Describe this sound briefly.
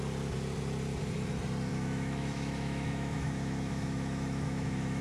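Case 1816C skid steer's engine running steadily.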